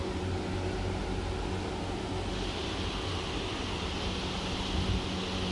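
Steady rush of a waterfall: creek water pouring over rock ledges.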